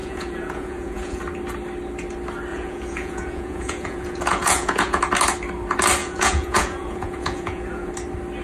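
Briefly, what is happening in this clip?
Scattered sharp clicks and scuffs from a Bengal cat grappling, biting and kicking a Nike running shoe.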